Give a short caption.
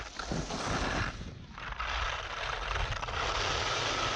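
Skis hissing and scraping over firm, wind-packed snow on a downhill run, with wind rumbling on the microphone.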